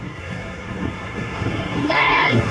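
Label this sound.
outdoor ambience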